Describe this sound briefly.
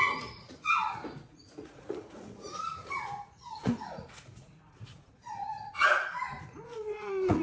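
A dog whining in short, high whimpers that bend up and down, again and again, among sharp clicks.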